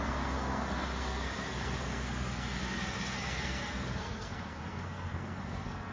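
Road vehicle running by: a low engine rumble with tyre hiss, the hiss easing off about four and a half seconds in.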